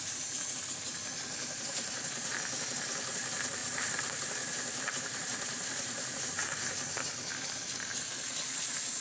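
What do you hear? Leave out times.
Home-built four-cylinder oscillating steam engine running on live steam at about 30 psi.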